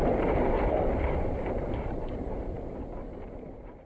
Jūrmala, Latvia, under the roots
stong wind at the sea. hydrophone is burried under the rooths of grass ans amall trees, additional geophone is sticked in sand
Vidzeme, Latvija, 21 July